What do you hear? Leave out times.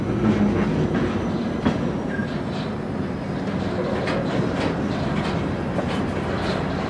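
Empty lumber-carrying freight cars rolling past at close range: a steady rumble of steel wheels on rail with irregular clicks and clunks as the wheels cross rail joints. A faint thin high squeal runs through part of it.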